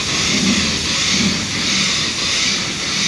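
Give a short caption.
Gravity-feed paint spray gun hissing as compressed air atomises paint: two short bursts.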